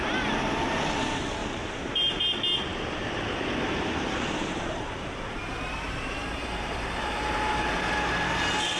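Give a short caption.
Tractors running as they pass in procession.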